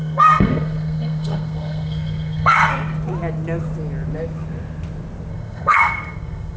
Topsail Island - A Good Life
A family's conversation is interrupted by hunters.
NC, USA, 23 December 2017, 10:42